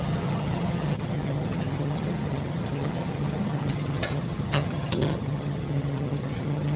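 Busy kitchen noise: a steady rain-like hiss over a low hum, with a few sharp clinks from about two and a half seconds in.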